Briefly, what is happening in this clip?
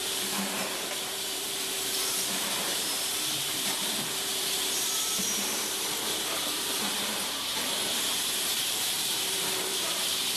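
Brass hinge production machinery running: a steady hum under a loud hiss, with a few irregular knocks.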